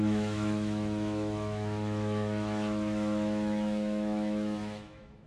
Ship Horn - Fog Horn - Cruise Ship Grand Princess
Recorded: February 2022
Location: Grand Princess (Cruise Ship)
Content: Fog horn during late night fog
boat, field-recording, fog, fog-horn, foghorn, harbor, horn, lighthouse, ship, storm, weather